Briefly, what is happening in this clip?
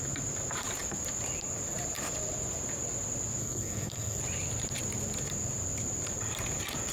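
A steady, high-pitched insect chorus.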